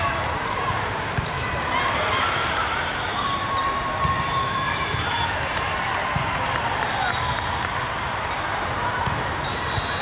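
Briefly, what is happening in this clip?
Volleyballs being struck and bouncing against a steady din of indistinct voices and shouts in a large, echoing sports hall, with a few short high whistle blasts now and then.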